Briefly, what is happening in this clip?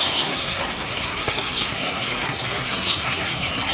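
Black redstart nestlings begging in a half-open nest box as a parent feeds them: a dense, high chatter of many short calls over a steady hiss.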